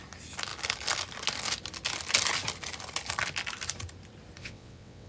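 Clear plastic packaging bag crinkling and crackling as it is handled and scrunched up, dying down about four seconds in.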